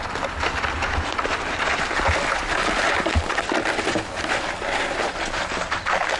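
Footsteps in wet, melting snow: a quick, irregular series of steps, with the loudest ones about three and a half seconds in and again near the end.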